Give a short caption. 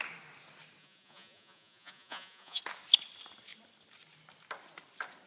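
Table tennis ball clicking.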